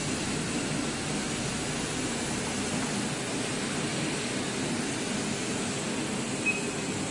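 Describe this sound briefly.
A hot air tape sealing machine's blower runs with a steady hiss.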